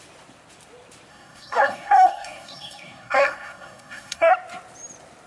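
Rabbit-hunting dogs baying as they run a rabbit in full chase. There are four loud bays, the first two close together, each trailing off into a held note.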